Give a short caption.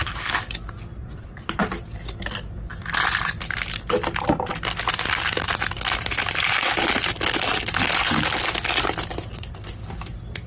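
Hard plastic clicking and snapping as a Hello Kitty head-shaped plastic surprise case is twisted apart, with bursts of crinkling and tearing as the toy inside is unwrapped.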